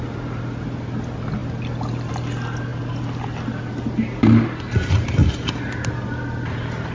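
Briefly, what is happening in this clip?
Coffee creamer being poured from a plastic bottle.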